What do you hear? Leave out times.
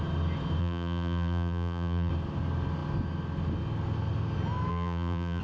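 Fire truck's diesel engine running steadily to drive the aerial ladder as it retracts and lowers the platform bucket.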